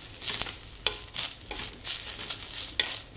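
Metal spatula scraping and tossing sliced okra across a hot iron tawa in irregular strokes, with the pan sizzling.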